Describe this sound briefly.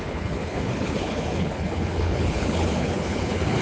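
SOB Stadler Traverso electric multiple unit rolling slowly past along the platform, a steady rumble of wheels on rail.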